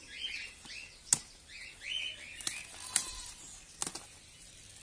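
Small birds chirping in short repeated calls, mixed with about six sharp snaps as purslane stems are broken off by hand; the loudest snap comes about one and a half seconds in.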